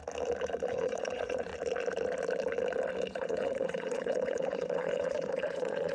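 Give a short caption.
Water poured from a kettle into a glass French press over coffee grounds: a steady splashing stream whose note rises slowly as the press fills.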